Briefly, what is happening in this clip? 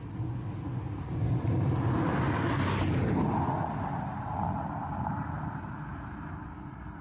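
A car driving past.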